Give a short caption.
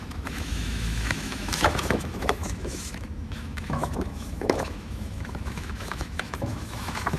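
Sheets of printed paper covers being handled and leafed through by hand, with scattered light clicks and knocks over a faint low hum.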